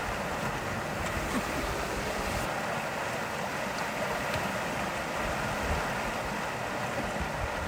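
Steady rush of water and wind from a sailboat under sail, with wind buffeting the microphone in uneven low rumbles.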